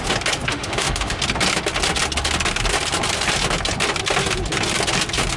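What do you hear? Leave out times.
Heavy rain and hail hitting a car's roof and windscreen, heard from inside the cabin: a loud, unbroken clatter of many small hard hits over a rain hiss.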